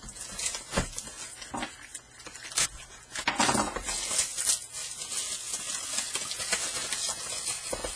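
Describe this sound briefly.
Plastic shrink-wrap being slit and torn off a cardboard trading-card box, crinkling in irregular bursts with sharp clicks. Later come the rustle of the box being opened and a stack of foil card packs being handled.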